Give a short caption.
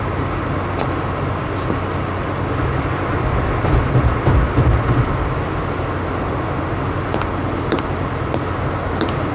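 Street ambience: a steady hum of traffic.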